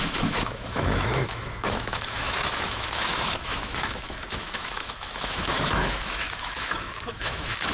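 Scattered knocks, clatters and scrapes of handling and moving about inside a wooden deer blind, with a short burst of hiss about three seconds in and louder knocks about five and a half and seven and a half seconds in.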